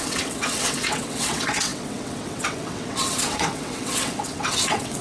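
A spatula scraping down the inside of a stainless steel stand-mixer bowl and its beater: soft, irregular scrapes and light clicks against the metal.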